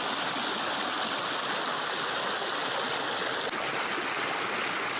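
Shallow rocky stream running over stones close by: a steady rush and babble of flowing water, with a brief dip about two-thirds of the way through.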